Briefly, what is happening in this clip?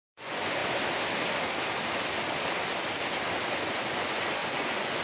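Heavy rain pouring steadily, streaming off a roof edge and splashing onto wet, puddled ground.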